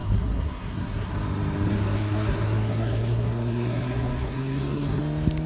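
A road vehicle's engine accelerating, its pitch climbing steadily for several seconds, over a rough low rumble, with two sharp knocks near the end.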